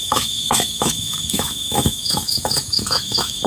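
Wooden pestle stirring wet sambal in a stone mortar (ulekan in a cobek): faint, irregular clicks and scrapes of wood on stone. Crickets chirp steadily in the background.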